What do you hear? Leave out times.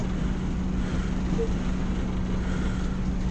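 Small passenger ferry's engine idling while moored at the pier: a steady low drone with a constant hum.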